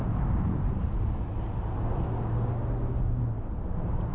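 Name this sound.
car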